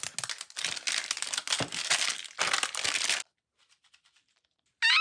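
Paper wrapper crinkling and tearing for about three seconds as it is peeled off a plastic capsule ball. Near the end a child gives a high-pitched excited squeal.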